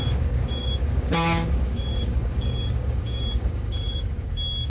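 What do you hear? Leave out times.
Bus engine and road rumble heard from the driver's cabin, with the horn sounding in short blasts.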